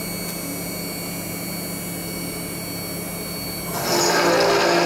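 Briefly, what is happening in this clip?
Mechmate CNC router's spindle and endmill milling 10 mm S355MC steel plate. Loud cutting noise with a steady ringing tone comes in three bouts.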